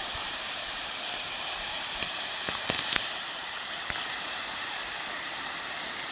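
Steady rushing hiss of rain and a cliff waterfall falling to the sea, with a few sharp close ticks around the middle. Low wind buffets on the microphone come at the start and again near the end.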